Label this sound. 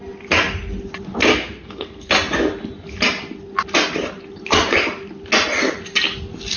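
slurping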